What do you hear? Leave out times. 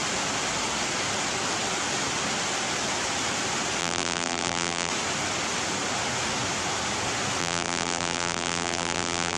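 Steady, dense rain falling on leafy vegetation: an even, unbroken hiss with no single drops standing out.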